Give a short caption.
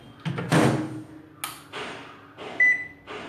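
A glass dish clattering and knocking as it is set into a microwave oven, and a loud clunk as the door shuts.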